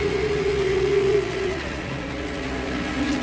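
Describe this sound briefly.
JCB 3DX backhoe loader's diesel engine running as the machine drives along a road, heard from the cab.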